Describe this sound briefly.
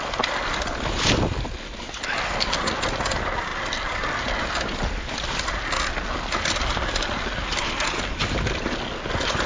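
Electric mountain bike being ridden over a rough dirt trail: continuous tyre and trail noise with frequent rattles and knocks from the bike over bumps, and wind buffeting the microphone.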